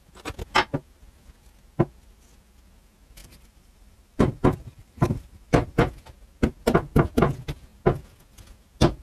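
Rubber mallet knocking on the cylinder head of a Kawasaki KM90's 90cc engine, a rapid series of sharp blows starting about halfway through, to free the head from the barrel. Before the blows come a few light clicks of tool handling.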